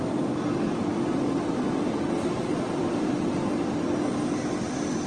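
Steady mechanical drone: an even rushing noise with a constant low hum, unchanged throughout.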